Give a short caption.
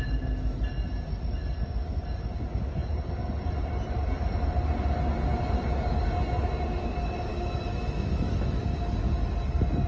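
Norfolk Southern diesel locomotives, including EMD SD70ACe 1016, passing close by.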